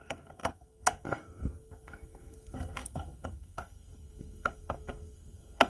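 Irregular small plastic clicks, taps and scrapes of a cable plug being fumbled against the communication port of a Victron MPPT solar charge controller, the plug not yet going in. A faint steady hum runs underneath for part of the time.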